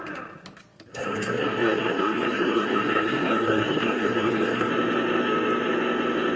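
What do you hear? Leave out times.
Hamilton Beach electric can opener running, turning a can as its blade cuts around the lid.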